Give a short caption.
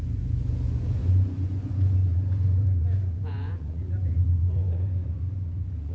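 Toyota 86's 2.0-litre flat-four boxer engine running at low speed as the car drives slowly out.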